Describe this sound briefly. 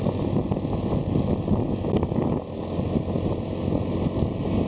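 Motorcycle on the move at road speed: its engine running steadily under a continuous rush of wind noise on the microphone.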